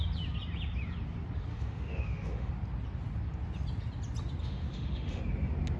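Small birds chirping in the trees, with a short falling call repeated a few times, over a steady low background rumble.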